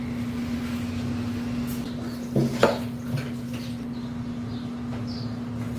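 Bread dough being worked in a plastic bowl, first stirred with a wooden spoon and then gathered by hand, with soft squishing and scraping and a couple of sharp knocks against the bowl a little under two and a half seconds in and another near the end. A steady machine hum runs underneath.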